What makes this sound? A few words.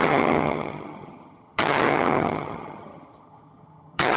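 pistol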